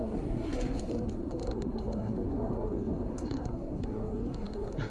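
Wind rushing over the microphone of a camera on a moving bicycle, mixed with the rumble of its tyres over paving stones, with a light knock about five seconds in.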